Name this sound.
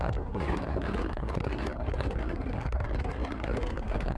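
wind noise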